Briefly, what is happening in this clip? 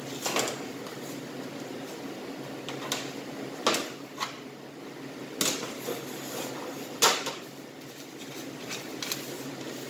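Plastic meat display trays being handled and set down on a cutting table.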